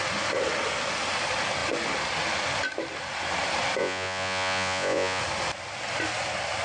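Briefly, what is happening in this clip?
Tofu, bean sprouts and chives frying with a steady sizzle in a non-stick electric wok.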